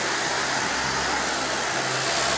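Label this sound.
sander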